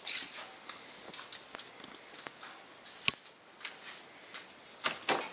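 Scattered light taps, clicks and rustles of someone walking and handling a small handheld camera, with one sharp click about three seconds in and two louder knocks near the end.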